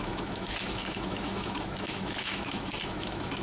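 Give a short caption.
Plastic Pyraminx (triangular pyramid twisty puzzle) being turned by hand: irregular clicks and clacks as its layers and tips rotate, coming in quick clusters with short pauses between.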